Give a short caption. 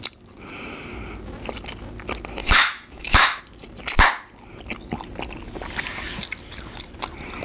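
Close-miked chewing gum being worked in the mouth with small wet clicks, broken by loud sharp gum pops.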